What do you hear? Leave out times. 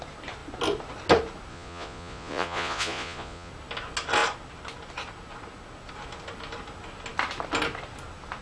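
Motorcycle radiator with chrome cowls being handled and worked onto its mounts: scattered metal clicks, taps and knocks.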